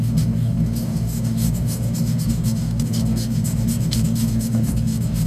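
Colorless blender marker tip stroking quickly over colored-pencil layers on drawing paper: a faint, rapid scratchy rubbing, wetting and blending the pencil to set it. A steady low hum runs underneath.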